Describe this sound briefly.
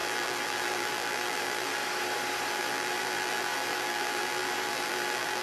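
Hydraulic tube bender's pump running steadily with a constant whine as the 10-ton cylinder slowly bends 6061-T6511 aluminum tube that has not been annealed.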